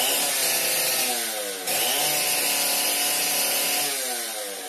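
Small petrol engine revved twice: it rises to high speed and holds, drops back, then revs up again and holds for about two seconds before falling away near the end.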